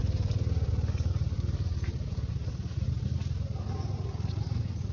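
An engine running with a low, rapidly pulsing rumble that slowly fades away.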